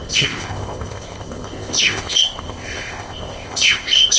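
A bird's short, harsh squawking calls, each falling in pitch. There are about seven: one alone, then a pair, then a quick run of four near the end.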